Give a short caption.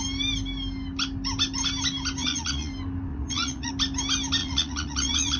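Recorded bird chirping played through a smartphone speaker: quick runs of short, high chirps that come in bursts with brief gaps, over a steady low hum.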